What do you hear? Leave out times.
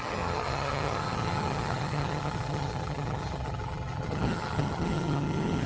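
Trail motorcycle engine ridden slowly over muddy ground, the revs blipped up and down again and again.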